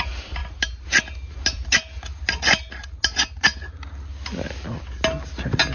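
A steel knife scraped repeatedly along a ferrocerium (ferro) rod to strike sparks: about a dozen short, sharp rasping strikes at an uneven pace, with gaps between the attempts.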